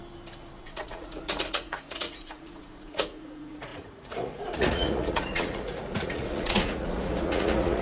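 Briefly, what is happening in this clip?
Car engine and road noise heard from inside the cabin.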